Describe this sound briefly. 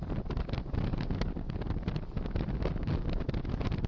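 Motorcycle being ridden at steady road speed: heavy wind buffeting on the bike-mounted camera's microphone, with the engine and road noise running underneath in a dense, gusty rush.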